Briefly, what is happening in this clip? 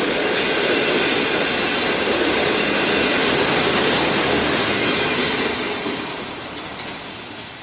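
Passenger train coaches rolling past at speed, a loud steady rumble of wheels on the rails.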